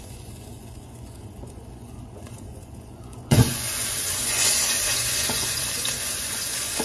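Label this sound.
frying food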